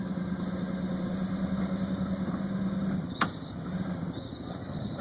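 Off-road 4x4 engine running at a steady idle hum, which drops away a little over two and a half seconds in, followed at once by a single sharp click.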